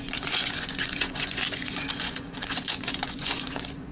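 The plastic wrapper of a trading-card pack crinkling and crackling in gloved hands as it is opened: a dense, irregular run of small crackles. A faint steady hum sits underneath.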